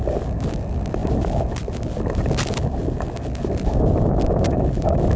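Wind and handling rumble on the microphone, with scattered clicks and crunches of movement over rubble; it grows louder about four seconds in.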